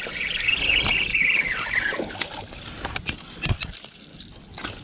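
A fishing reel being cranked with a steady whirring for about two seconds while a hooked bass is brought in. Then a few sharp splashes and knocks as the bass thrashes at the water's surface at the bank.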